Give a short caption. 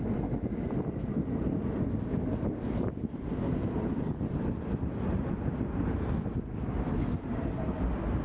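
An R46 subway train pulling into the station: a steady noise of its wheels running on the rails, louder as the cars come alongside.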